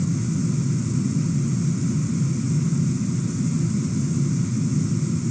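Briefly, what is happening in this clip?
Steady background noise: a low rumble with a high hiss over it, with no distinct sounds or events.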